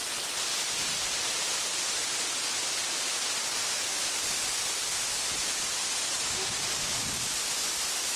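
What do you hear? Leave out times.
Cusarare Waterfall and its stream running over boulders, a steady, dense rush of water without a break.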